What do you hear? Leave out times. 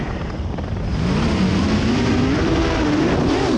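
FPV drone's electric motors and propellers, loaded with a 1.5 kg dummy camera, whining steadily as heard from its onboard camera. The pitch rises and falls with the throttle.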